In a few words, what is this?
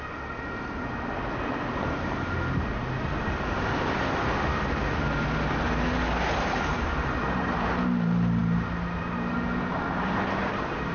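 ambulance siren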